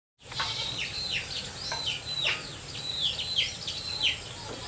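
Chicks peeping: a run of short, high peeps, each falling in pitch, several a second, over a faint low hum. The peeping starts about half a second in.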